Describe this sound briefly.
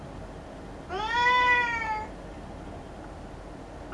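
Domestic cat meowing.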